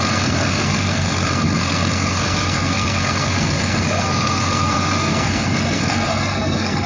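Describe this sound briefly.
Tractor diesel engine driving a wheat thresher, both running steadily under load as straw is fed into the drum. A low engine drone runs under a steady high whine.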